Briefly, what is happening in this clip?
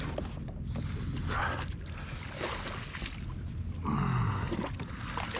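Water splashing and sloshing beside a kayak as a hooked snook thrashes at the surface, over a steady rushing noise.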